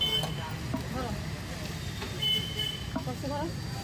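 Busy street ambience: a steady low traffic rumble with background voices, and two short high toots of a vehicle horn, the second one louder. There are a couple of small clicks.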